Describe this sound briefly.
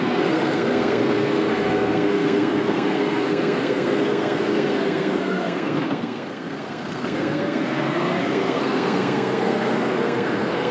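A New Holland tractor's diesel engine running loudly under load.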